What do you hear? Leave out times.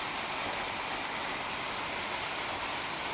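Waterfall.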